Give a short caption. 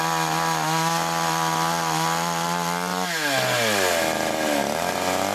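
Gasoline chainsaw cutting through a pine log under load, its engine note held steady as the chain works through the wood.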